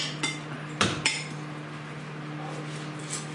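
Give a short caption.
Dishes and other kitchen items clinking and knocking at irregular moments as they are handled and set down on a worktop, over a steady low hum.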